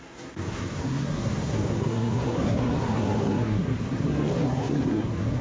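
A vehicle engine running steadily, starting abruptly about half a second in.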